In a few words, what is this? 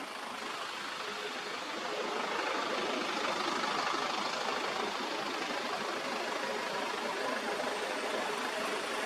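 engine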